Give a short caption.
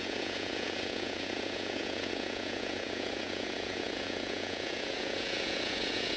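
Electric motors driving the plastic gear trains of a motorized Lego Technic 8258 model.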